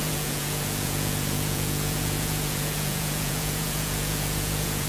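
Steady hiss with a low, even hum from an old analogue videotape recording, with no other sound over it.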